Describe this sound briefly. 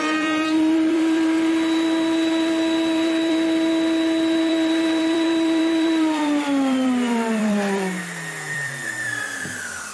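Table-mounted router running at full speed with a steady high whine.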